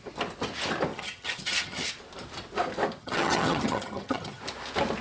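Knocks, clicks and rattles of the plastic front bumper cover of a Mitsubishi Lancer Evolution X as it is worked free of its clips by hand, with a louder scraping clatter about three seconds in.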